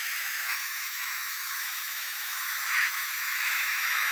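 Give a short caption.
Handheld sandblasting gun blasting grit at a small rusty model car body: a steady high hiss of compressed air and abrasive that brightens and dulls a little as the nozzle moves, stripping rust and paint down to bare grey.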